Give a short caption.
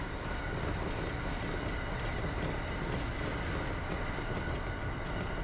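JR East E235-series electric train running on the rails.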